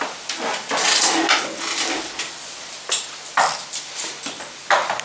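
Microphones on table stands and a handheld recorder being set down and shifted on a table: scattered handling clatter with a few sharper knocks.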